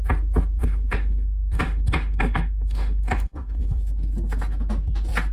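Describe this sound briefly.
Kitchen knife chopping capsicum and red onion on a wooden cutting board.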